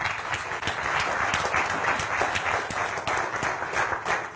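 Audience applauding: many hands clapping at once. The clapping sets in suddenly and starts to thin out near the end.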